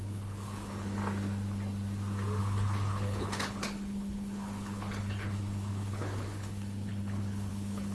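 Powered wheelchair driving at full speed: a steady low hum from the drive, with a faint shifting noise and a couple of light clicks.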